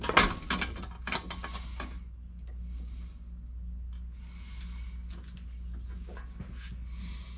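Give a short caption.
Sheet metal being clamped in a bench vise and bent by hand, with scattered clanks, knocks and scraping of the metal and the vise handle in bursts. A steady low hum runs underneath.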